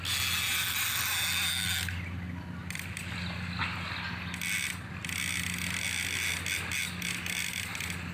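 Fishing reel ratcheting under load as a hooked fish is fought: a dense stretch of clicking for nearly two seconds near the start, then shorter bursts of clicks through the rest, over a steady low hum.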